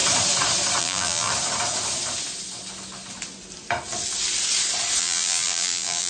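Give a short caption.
Onion pieces sizzling in a hot frying pan in oil and the juices left from searing beef. The sizzle thins out briefly.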